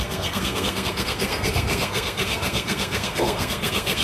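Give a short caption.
Steady soft rubbing and rasping of a Rottweiler mother licking and nuzzling her newborn puppies as they nurse, with a few faint clicks.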